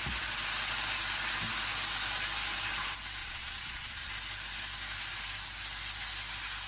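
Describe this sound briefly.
Mutton pieces sizzling in hot oil in a non-stick frying pan: a steady frying hiss over a low hum.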